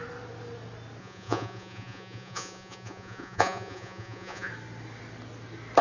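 A cinnamon bittern knocking against a shallow plastic tub as it moves and strikes in it while hunting: five sharp knocks over about five seconds, the loudest near the end, over a faint steady low hum.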